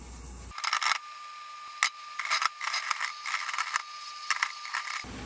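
Water coming to a boil in a stainless steel frying pan on a gas burner: irregular small pops and rattles from about half a second in until shortly before the end.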